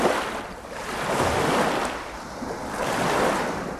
waters' speak always surprise: on a slightly bent lakeshore waves come in blasts
Ignalina, Lithuania, 9 September, 13:55